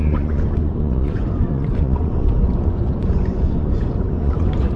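Wind rumbling on the camera microphone, with water lapping against shoreline rocks and faint small ticks.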